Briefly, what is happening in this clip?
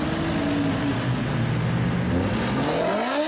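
Several supercar engines revving hard and passing by, in short clips cut one after another. The engine pitch climbs and falls steeply again and again. The last clip is a Mercedes-Benz SLS AMG's V8.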